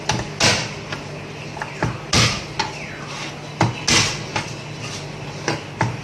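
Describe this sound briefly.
Cleaver chopping garlic cloves on a plastic cutting board.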